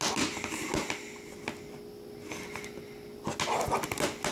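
Plastic Blu-ray case being handled and turned over by hand, giving clusters of sharp clicks and light knocks, in the first second and again from about three and a half seconds in.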